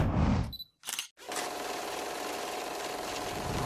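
A short sharp click about a second in, between two moments of dead silence, as at an edit cut. It is followed by a steady even hiss with a faint steady tone under it.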